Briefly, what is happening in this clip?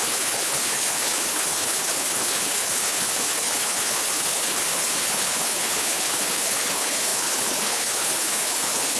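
Waterfall spilling down rock in a narrow gorge.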